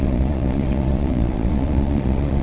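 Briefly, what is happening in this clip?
Airbus A380 jet engines heard from inside the cabin by the window, running loud and steady with a deep rumble and a high whine as the aircraft rolls along the ground.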